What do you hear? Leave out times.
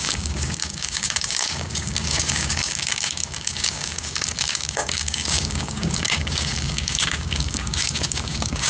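Gloved hands breaking apart a soy-sauce marinated raw crab and squeezing its meat out of the shell, with many irregular crackles and sharp snaps of shell.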